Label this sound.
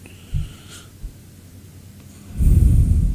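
breathing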